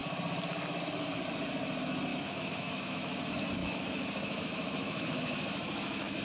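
An engine idling steadily, with a fast even pulse; one brief thump about three and a half seconds in.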